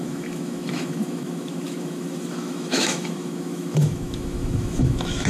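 Steady low hum under soft hand sounds on raw chicken in a glass dish. In the second half come several sharp knocks and clicks as a plastic seasoning shaker is grabbed and its flip-top cap handled.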